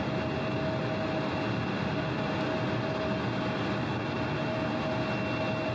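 McDonnell Douglas MD-87 air tanker's rear-mounted Pratt & Whitney JT8D turbofans running: a steady roar with a constant mid-pitched hum and a high whine.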